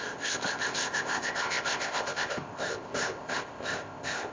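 A fingertip rubbing back and forth on a cloth stretched over a dry washer riffle tray, pressing the cloth down onto a silicone-coated riffle. It makes quick rasping strokes that slow after about two and a half seconds.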